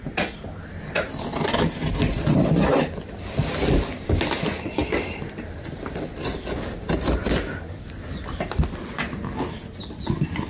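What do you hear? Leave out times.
A knife slitting the packing tape on a cardboard box, with irregular scrapes and rustles of the cardboard.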